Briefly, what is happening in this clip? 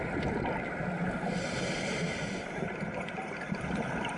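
Underwater sound through a scuba diver's camera housing: a steady muffled rush of water.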